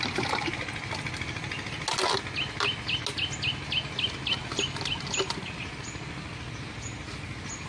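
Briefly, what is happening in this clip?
Water poured and shaken out of plastic soda-bottle fish traps into a bucket of water, with scattered sharp clicks and knocks as the plastic bottles are handled.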